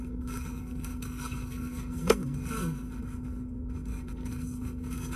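A steady low hum with a constant tone runs throughout. About two seconds in there is one sharp click, followed by a brief murmur from a voice.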